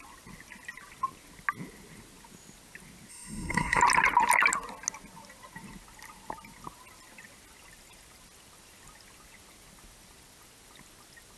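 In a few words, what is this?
bubbles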